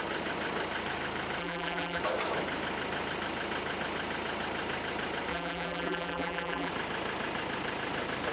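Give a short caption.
Farm tractor's engine running steadily at low speed while the tractor is inched back to a trailer hitch.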